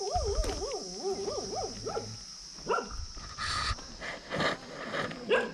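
A dog whining and yelping in quick rising-and-falling cries, mostly in the first two and a half seconds and again near the end, over a steady high-pitched buzz.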